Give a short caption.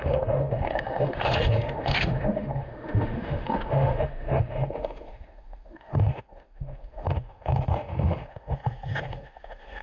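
Muffled underwater sound picked up by a camera held under the water.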